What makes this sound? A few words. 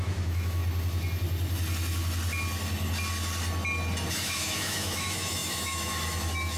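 freight train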